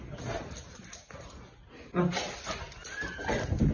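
Golden retriever scuffling on a bed as it tugs at a man, with rustling of bedding and clothes, a few knocks and a low thump near the end.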